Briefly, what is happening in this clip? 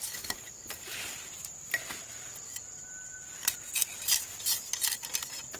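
Wood being rasped and scraped with a hand tool in quick uneven strokes for the first two-thirds.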